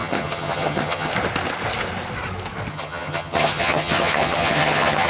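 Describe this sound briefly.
Horse's hoofbeats at a canter on grass.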